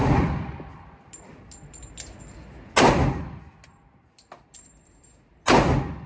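Glock 21 Gen 5 .45 ACP pistol firing three single shots, about three seconds apart, each ringing out for about a second. Light metallic clinks fall between the shots.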